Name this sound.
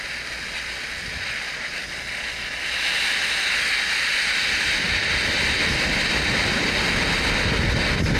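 camp stove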